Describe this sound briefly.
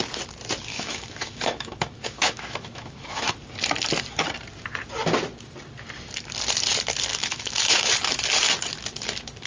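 Hands opening a trading-card box, the wrapping and cardboard rustling and tearing with scattered light taps and one thud.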